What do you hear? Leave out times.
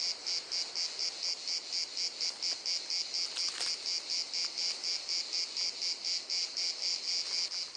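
A steady chorus of insects trilling high-pitched in a fast, even pulsing rhythm, with a few faint clicks over it.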